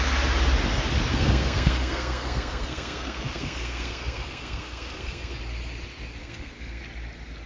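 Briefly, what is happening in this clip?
Tyre hiss of a vehicle passing on a wet road.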